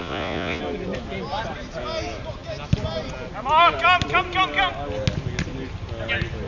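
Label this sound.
football players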